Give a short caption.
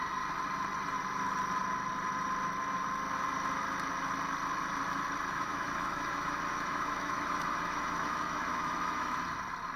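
Road traffic on a congested road: vehicle engines running steadily, with a pitched engine tone that slowly rises and falls.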